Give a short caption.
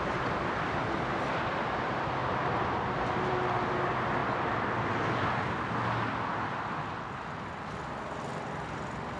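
Jet engine noise of a Boeing 787-9 climbing away after takeoff.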